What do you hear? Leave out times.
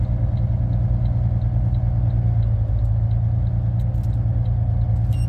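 Diesel engine of a Volvo VNL780 semi truck idling steadily, with no change in engine speed.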